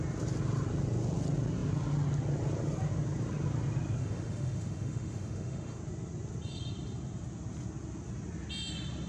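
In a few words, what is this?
vehicle engine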